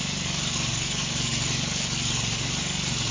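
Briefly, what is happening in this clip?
The petrol engine of a Tielbürger walk-behind weed brush runs steadily while its rotating wire brush scrapes weeds and grit out of the joints between paving stones with a hissing, rasping noise.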